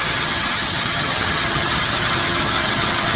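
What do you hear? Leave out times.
Steady whoosh of the Gemmy Snoopy Sno Machine inflatable's blower fan running, keeping the foam snow beads swirling in the clear globe.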